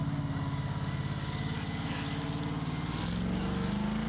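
Monster truck engine running as the truck drives past, its pitch rising as it revs up from about three seconds in, then dropping off suddenly just before the end.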